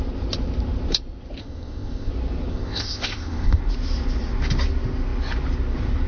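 Sisu truck's diesel engine and drivetrain rumbling steadily, heard from inside the cab. About a second in, a sharp click comes just before the rumble drops suddenly, and it then builds back over the following seconds. Short rattles and squeaks from the cab come and go.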